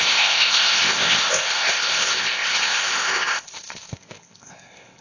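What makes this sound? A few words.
tire valve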